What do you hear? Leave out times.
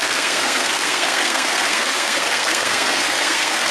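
Steady rushing of flowing water, like a fast stream, throughout.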